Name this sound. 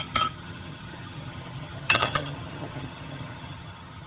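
spoon on pan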